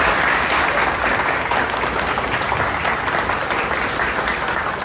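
Audience applauding, a dense patter of many hands clapping that slowly tapers off.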